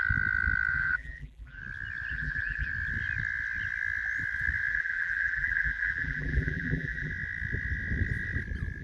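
Chorus of small pond frogs calling in a steady high trill, which breaks off briefly about a second in and resumes at a slightly higher pitch.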